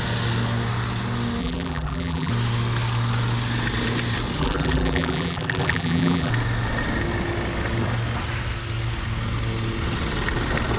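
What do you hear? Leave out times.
Motorcycle engine idling steadily.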